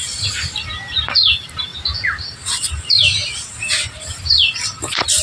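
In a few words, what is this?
bird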